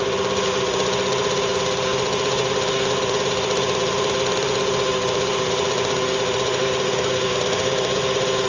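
Radio-controlled model helicopter's engine running steadily at idle on the ground, one unchanging drone, over an even hiss from the flares burning on the airframe.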